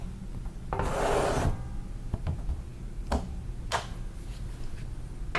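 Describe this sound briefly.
Rubber screen-printing squeegee dragged across the mesh screen through enamel paste.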